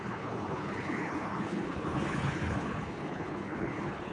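Steady road traffic noise, swelling as vehicles pass, loudest about two seconds in.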